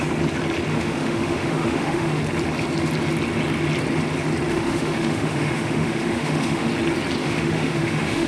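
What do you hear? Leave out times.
Chicken wings in sauce sizzling and bubbling in a pan, a steady crackling hiss over a constant low hum.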